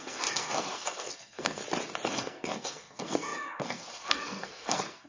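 Newspaper rustling and crinkling with short crackles as cut paper pattern pieces are handled and unfolded.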